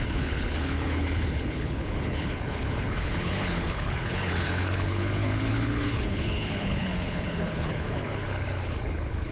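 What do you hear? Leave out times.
Hero Xpulse 200's single-cylinder four-stroke engine running as the motorcycle is ridden along a dirt track, rising and falling in pitch several times with throttle and gear changes over a steady rushing noise.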